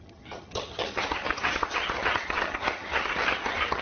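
Audience applauding, the clapping starting about half a second in and quickly filling out into steady applause.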